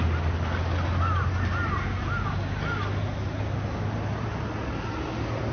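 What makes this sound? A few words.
bird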